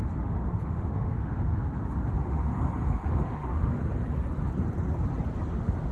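Steady city road traffic noise, swelling briefly around the middle.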